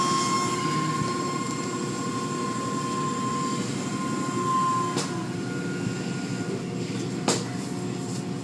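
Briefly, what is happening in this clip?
Automatic car wash machinery running.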